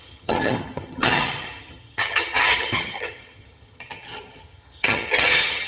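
Stainless steel potato ricer parts and perforated discs being handled and knocked against each other and the wooden tabletop: metal clattering and clinking in four short bursts, each ringing briefly.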